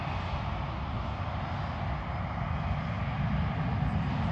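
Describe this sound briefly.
Jet airliner's engines powering up for takeoff.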